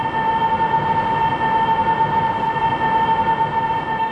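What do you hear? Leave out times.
Train running with a loud, steady high tone held over a low rumble.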